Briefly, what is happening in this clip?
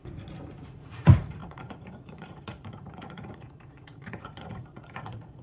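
Ice cubes clinking against a tall glass as an iced drink is stirred.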